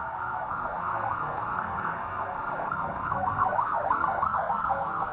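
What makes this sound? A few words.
siren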